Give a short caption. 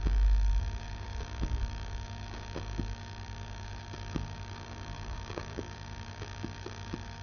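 Steady electrical mains hum in the recording.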